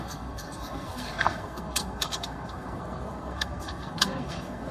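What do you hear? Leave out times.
Small hard plastic and metal parts being handled and fitted onto a BMW CAS3+ module's circuit board: scattered sharp clicks and taps at an irregular pace, over a faint steady background noise.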